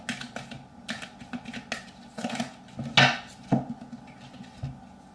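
Tarot cards being handled and laid down on a table: a scatter of light clicks and taps, the loudest about two and a half seconds in.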